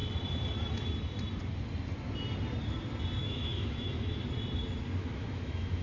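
Steady low rumble of road traffic, with faint high tones coming and going over it.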